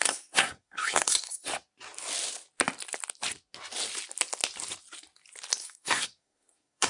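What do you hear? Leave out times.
Hands kneading, folding and pressing a large mass of glittery slime mixed with makeup, eyeshadow and clay. It makes irregular crackling, popping clicks and longer squelching stretches as the slime is squeezed and pushed down.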